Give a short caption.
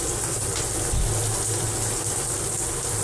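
Chopped capsicum, onion and green chillies sizzling steadily in oil in a non-stick kadhai over a high gas flame, with a few faint clicks here and there.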